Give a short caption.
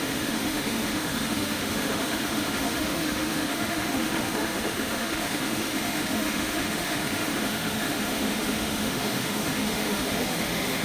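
Carpet steam-cleaning extraction machine running steadily: a constant motor drone under a broad hiss that never lets up.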